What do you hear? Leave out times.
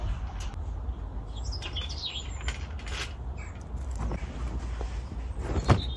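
Small birds chirping, with a few sharp clicks and rustles as washing is hung on a rotary clothes line.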